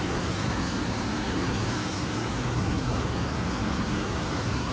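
Steady rushing noise of a fast mountain river flowing over rocks.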